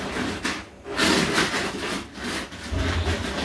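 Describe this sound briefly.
Irregular rubbing, shuffling and soft bumps from a barefoot person stepping and shifting weight on a rubber floor mat and an inflatable balance disc.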